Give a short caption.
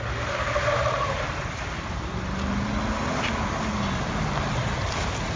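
Armoured Toyota Land Cruiser driving in turns.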